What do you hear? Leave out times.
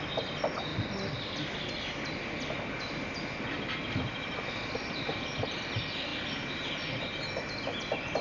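Small steam locomotive moving slowly over points, hissing steam with scattered clanks and knocks. Birds chirp repeatedly alongside.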